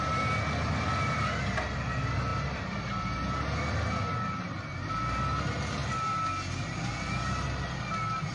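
Shantui wheel loader backing up, its diesel engine running steadily under a reversing alarm that beeps about once a second and stops shortly before the end.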